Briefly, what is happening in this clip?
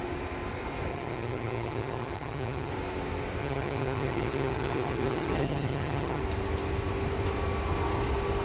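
Seibu 2000 series electric train heard on board while running: a loud traction-motor whine that rises slowly in pitch and grows louder as the train gathers speed, over a steady wheel and rail rumble.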